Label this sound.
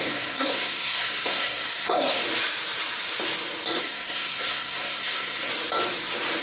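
wok stirring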